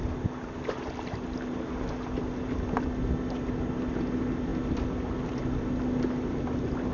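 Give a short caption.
Boat underway on open water: a steady low hum with a rushing, noisy bed of water and wind on the microphone, and a few faint ticks and splashes.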